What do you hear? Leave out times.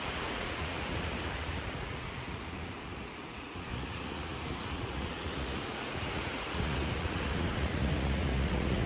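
Ocean surf washing onto the beach in a steady rush, with wind buffeting the microphone.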